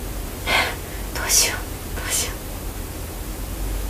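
Three short, soft whispered bursts, about a second in and up to about two and a half seconds in, over near silence.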